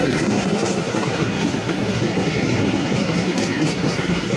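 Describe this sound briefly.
Container flat wagons of an intermodal freight train rolling past, their wheels clattering on the rails.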